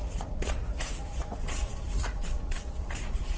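A tarot deck being shuffled by hand: a run of quick, uneven card flicks and rustles.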